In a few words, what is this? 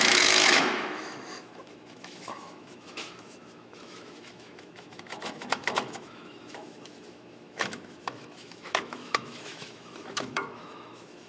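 impact driver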